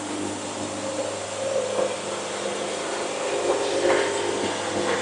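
Wood-Mizer band sawmill running: a steady mechanical hum, with whirring that swells and changes from about two seconds in as the head moves.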